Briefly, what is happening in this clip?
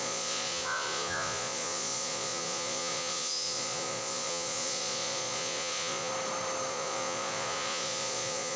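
An electric blower motor running steadily, giving a constant hum with a high whine over a rush of air.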